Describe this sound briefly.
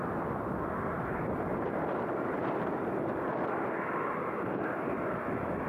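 Jet airliner engines running with a steady, dense rumble. Gusts of strong wind buffet the microphone throughout.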